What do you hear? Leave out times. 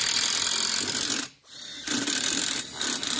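Cordless drill boring a hole through a metal mounting plate.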